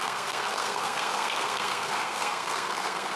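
Audience applauding: a steady patter of many hands clapping, easing off near the end.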